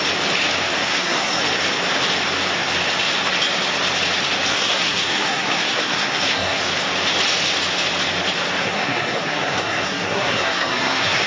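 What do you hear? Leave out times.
Large Hitachi demolition excavator working a concrete structure: its diesel engine and hydraulics run steadily under load while concrete breaks and debris falls.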